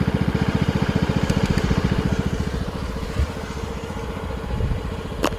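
A vehicle engine running at a steady low idle, pulsing rapidly and evenly and fading slightly over the seconds. A short sharp click about five and a half seconds in.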